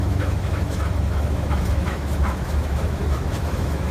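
A dog panting, short breaths repeating a few times a second, over a steady low rumble.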